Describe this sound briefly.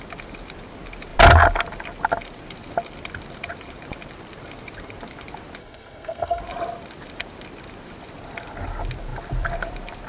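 Underwater sound from a band-powered carbon speargun.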